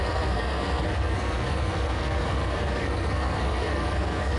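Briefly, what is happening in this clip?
Diesel freight locomotives: a Canadian Pacific GE AC4400CW idles close by with a steady heavy rumble while a freight train approaches and passes.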